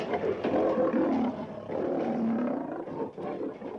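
Male lion roaring: two long, deep calls, the second starting about two seconds in.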